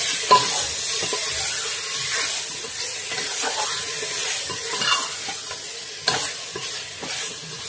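Chicken pieces frying and sizzling in oil and spice masala in a pressure cooker pot while a spatula stirs and scrapes them, with a few sharper knocks of the spatula against the pot.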